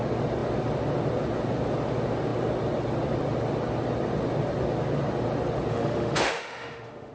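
Steady ventilation noise of an indoor range, then a single sharp gunshot about six seconds in, after which the background drops noticeably quieter.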